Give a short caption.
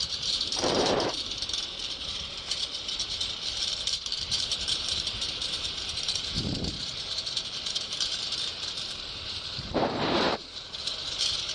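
Trike wheels rolling fast over asphalt, a steady hissing rattle, broken by about four short low rumbles spread across the run.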